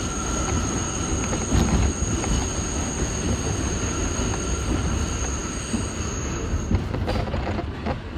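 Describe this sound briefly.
A 1984 Kawasaki R62 New York subway car heard from inside, accelerating into the tunnel.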